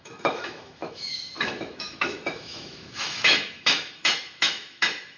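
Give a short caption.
A metal tool striking the steel leaves of an Isuzu truck leaf spring pack: scattered ringing clanks.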